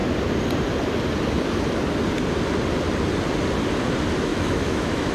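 Steady rush of white water from a small cascade pouring over boulders into a pool in a mountain stream.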